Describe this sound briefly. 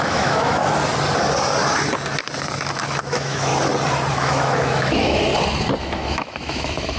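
Skateboard's urethane wheels rolling and carving on the concrete of a skatepark bowl, a continuous rolling noise that swells and fades as the board moves through the transitions. Sharp clacks and knocks of the board's impacts break in many times.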